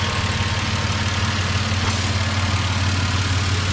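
Toyota 1FZ-FE inline-six with a freshly rebuilt top end, idling steadily with an even low hum.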